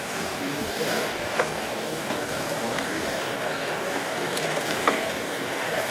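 Steady hiss of stir-fry vegetables sizzling and simmering in a wok, with a few light clicks of utensils against the pan and dishes.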